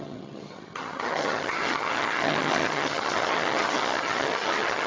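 An audience in a hall applauding, the clapping starting suddenly about a second in and continuing steadily.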